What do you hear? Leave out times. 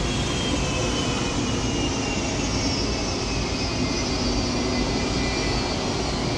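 Jet airliner engines running at taxi power: a loud, steady rush with high whining tones that slowly rise and fall in pitch.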